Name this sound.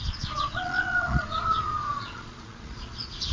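rooster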